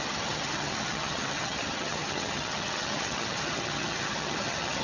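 Steady rush of a small waterfall spilling into a rock pool.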